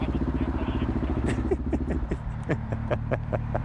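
Motorcycle engine idling close by: a steady, rapid low pulse as the bike creeps in at walking pace and stops.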